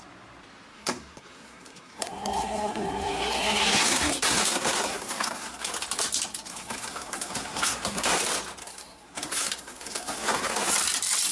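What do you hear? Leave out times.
Industrial rotary-shear shredder starting up.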